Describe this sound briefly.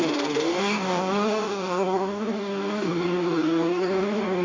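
Volkswagen Polo R WRC rally car's 1.6-litre turbocharged four-cylinder engine driven hard on loose gravel, revs climbing and falling repeatedly through gear changes and lifts.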